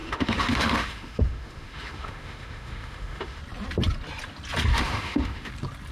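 Water sloshing and splashing in a bass boat's livewell as a hand grabs for slippery bass, with several sharp, dull thumps against the well.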